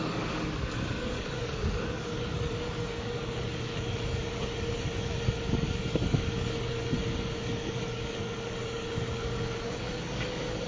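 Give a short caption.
Marina boat-lifting forklift's engine running steadily.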